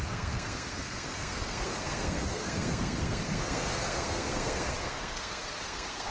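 Ocean waves surging and breaking over the rocks at the foot of a jetty, the wash swelling and easing, with wind buffeting the microphone.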